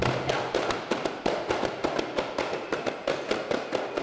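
A group of daf frame drums struck by hand together in a fast, driving rhythm of sharp beats, a drum-only passage of a duff muttu performance.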